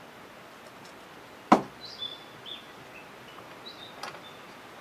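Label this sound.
tape measure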